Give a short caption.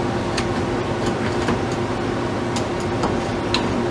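Light, scattered metallic clicks of a screwdriver and small screws against a Honda CB650's bank of carburetors as the loosened float-bowl screws are turned out by hand. A faint steady hum runs underneath.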